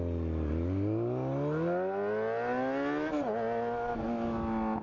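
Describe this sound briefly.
2003 Kawasaki ZX-6R's inline-four engine accelerating along the road.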